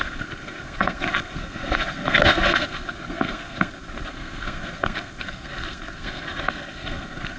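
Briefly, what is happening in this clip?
Mountain bike riding over a dirt singletrack, heard from a chest-mounted action camera: steady tyre and trail noise with small rattles and clicks from the bike over bumps.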